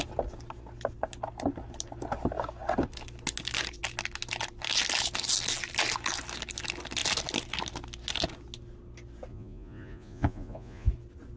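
Clear plastic wrapper around a stack of trading cards being torn open and crumpled by hand, a dense run of sharp crinkles and crackles that stops about eight seconds in; a few soft clicks of cards being handled follow.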